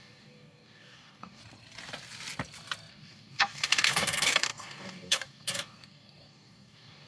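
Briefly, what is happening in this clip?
A plate scraping and clinking against the metal grill of a pit oven as cooked lamb is scooped off it.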